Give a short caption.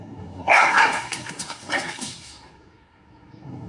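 Pembroke Welsh corgis squabbling.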